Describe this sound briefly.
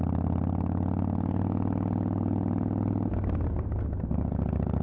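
Harley-Davidson Sportster Forty-Eight 1200XL's 1200 cc V-twin running through loud Vance & Hines exhaust pipes.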